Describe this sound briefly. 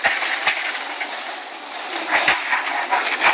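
Loaded wire shopping cart pushed fast over a concrete floor: the wheels rolling and the metal basket rattling and clinking.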